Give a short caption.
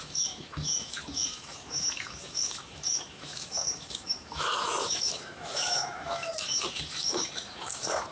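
Close mouth and hand sounds of people eating rice and curry by hand: wet chewing, lip smacks and fingers mixing rice on steel plates, in short irregular clicks.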